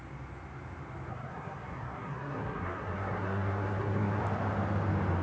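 An engine hum with a noisy rush above it, growing louder over the first three seconds and then holding steady, like a vehicle coming near.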